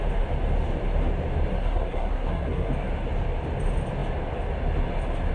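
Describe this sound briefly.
Long-distance passenger train running along the track, a steady low rumble of the moving carriage heard from on board.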